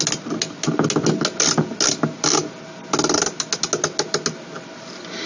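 Hand screwdriver tightening a screw in an RV door handle's metal mounting plate: two runs of quick clicks with a short pause between, then it goes quiet near the end.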